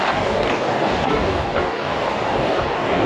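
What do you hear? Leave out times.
Wind buffeting the microphone.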